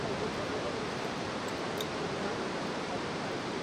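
Steady rushing of whitewater river rapids, with one short click about halfway through.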